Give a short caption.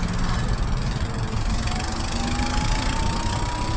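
Steady low wind and road rumble from an e-bike ride, picked up by a 360 camera's built-in mic in wind muffs.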